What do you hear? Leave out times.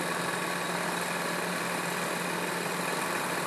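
Van's RV-12 light aircraft's Rotax 912 flat-four engine idling steadily with the propeller turning, on the newly built plane's first engine run.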